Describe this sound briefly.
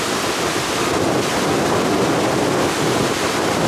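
Sea waves washing onto a beach.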